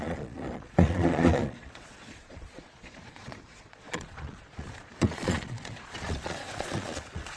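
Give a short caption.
Gear being loaded into plastic kayaks: sharp knocks and thumps of a hard case and a dry bag handled against the kayak hulls.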